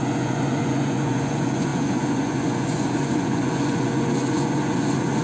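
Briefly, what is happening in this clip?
Farm tractor running with its mounted pesticide sprayer, a steady engine hum that grows gradually louder as the tractor approaches.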